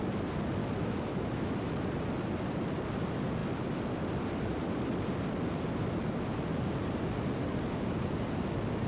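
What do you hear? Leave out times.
Steady, loud rush of wind over the microphone of a camera riding on a Twinstar RC model plane in flight. It is an even roar of air with no clear motor tone or changes.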